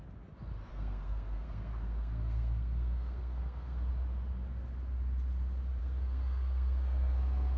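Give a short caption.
Two dogs playing, vocalizing now and then.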